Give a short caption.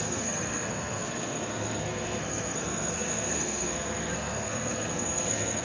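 Steady jet-like whine over a continuous rumble and hiss from an airliner being de-iced by a spray truck.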